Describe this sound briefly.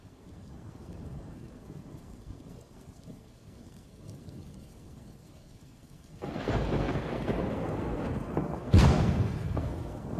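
Thunderstorm.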